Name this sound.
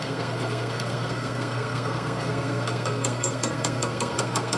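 electric motor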